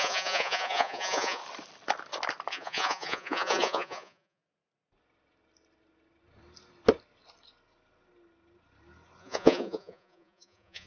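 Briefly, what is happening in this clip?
Car tyre rolling over plastic cups of candy-coated chocolates.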